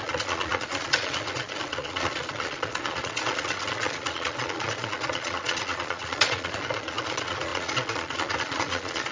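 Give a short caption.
Sentro 48-needle plastic knitting machine being hand-cranked round, its needles clicking and rattling in a fast steady stream as it knits rows of waste yarn in the round.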